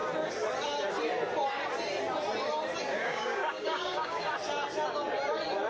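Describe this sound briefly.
Crowd chatter: many voices talking over one another at once, a steady, loud din with no single voice standing out.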